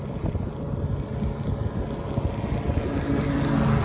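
A motor running steadily under wind and water noise, with its drone growing louder near the end.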